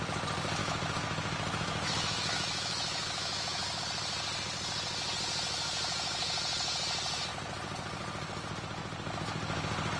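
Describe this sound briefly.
Homemade circular sawmill driven by a stationary engine, ripping waru (sea hibiscus) logs into rafters.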